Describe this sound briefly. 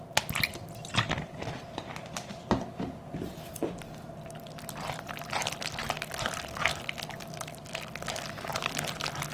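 Wire whisk beating cream cheese and egg in a glass bowl.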